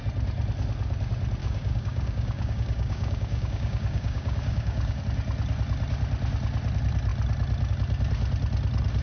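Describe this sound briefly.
Harley-Davidson CVO Street Glide's V-twin engine idling steadily with a rapid, loping low pulse.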